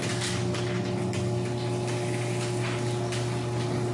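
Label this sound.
film peeling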